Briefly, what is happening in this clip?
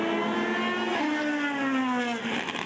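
Endurance-racing prototype car running at high revs on track.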